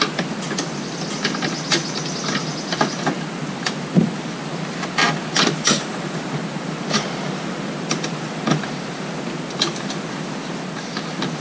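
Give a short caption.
Scattered light clicks and taps of plastic door-trim parts and the door-handle hardware being handled and worked loose in a C4 Corvette's door panel.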